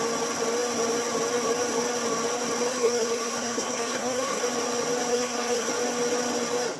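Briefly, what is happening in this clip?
Countertop blender motor blending a liquid banana and orange juice smoothie.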